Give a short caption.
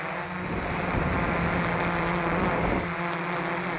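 F450 quadcopter's four SunnySky 980KV brushless motors and 10-inch propellers buzzing in flight, picked up by the onboard camera.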